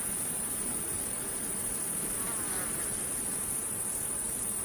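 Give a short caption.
A steady high-pitched chorus of crickets, used as a continuous ambience bed.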